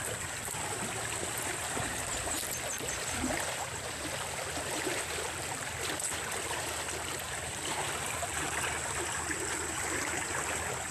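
Shallow creek flowing over a sandy bed: a steady rush and trickle of running water.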